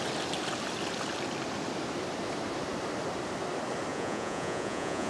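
Ocean surf breaking and a thin wash of water running over the sand, a steady rush with a faint fizzing crackle.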